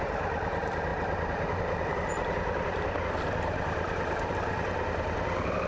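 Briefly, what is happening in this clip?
Honda Africa Twin CRF1000's parallel-twin engine heard from on board. It runs at a steady idle.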